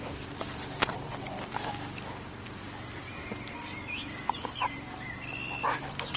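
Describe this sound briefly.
Welsh springer spaniel mouthing and chewing a plush toy: soft rustling and small clicks.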